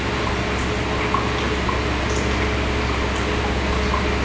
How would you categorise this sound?
Soundscapes > Indoors